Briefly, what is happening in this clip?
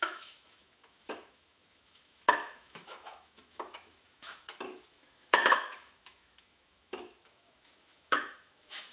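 Metal engine parts of a 1956 Ariel Square Four clinking, knocking and scraping as the freshly split crankcase halves are handled: a string of separate knocks.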